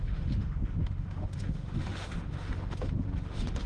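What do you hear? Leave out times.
Wind buffeting the microphone on a small boat at sea, over a steady low hum, with scattered light knocks and splashes.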